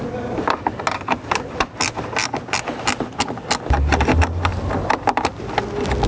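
Irregular clicks and taps of a metal pick and fingers working at plastic bumper trim and its retaining clips. A low hum comes in about three and a half seconds in.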